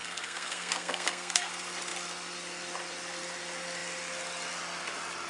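Robot vacuum cleaner running as it drives off its charging dock: a steady motor hum, with a few sharp clicks between a half and one and a half seconds in.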